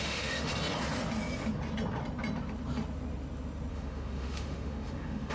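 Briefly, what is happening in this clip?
Crawler excavator's diesel engine running steadily as the machine swings its boom.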